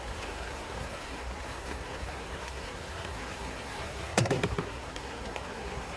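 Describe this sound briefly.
Stuffed courgettes in tomato sauce simmering in a frying pan over low heat.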